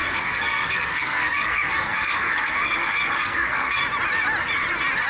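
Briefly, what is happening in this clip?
A large flock of snow geese calling overhead: a dense, unbroken chorus of many overlapping honks.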